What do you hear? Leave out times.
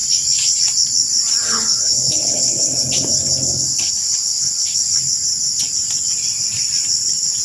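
Dense, high-pitched insect chorus, steady with a fast shimmering pulse. Underneath it a lower droning sound comes and goes, and scattered light clicks are heard.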